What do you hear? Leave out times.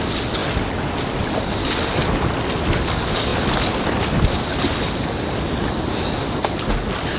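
Whitewater rushing and churning at the foot of a waterfall, heard up close as a steady loud roar of water.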